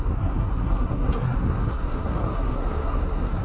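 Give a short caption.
Sailboat's inboard engine running steadily under way, a low hum.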